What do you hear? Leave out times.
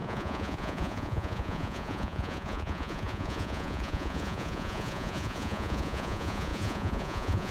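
KTM 390 Duke single-cylinder engine running under way, its pitch wavering as it is ridden.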